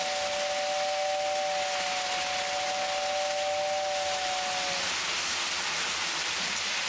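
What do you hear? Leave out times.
Lionel model trains running on tinplate three-rail track, a steady rolling hiss and rumble of wheels and motors.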